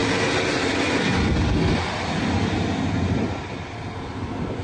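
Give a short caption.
Class 153 diesel railcar pulling away from the platform.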